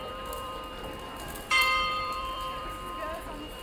Porto, R. de S. Catarina - bells
bells at 16:00